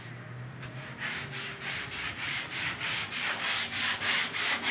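Hand sanding block rubbing down white body filler on the steel rear fender of a 1950 Studebaker pickup. Quick, even back-and-forth strokes start about a second in, about three a second, and grow louder.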